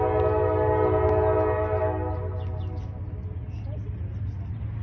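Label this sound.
train horn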